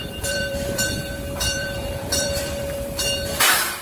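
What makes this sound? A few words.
steam locomotive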